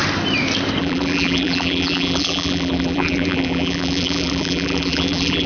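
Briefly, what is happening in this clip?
Songbirds singing short, repeated chirping phrases, over scattered rustles and crackles of dry straw mulch underfoot and a faint steady low hum.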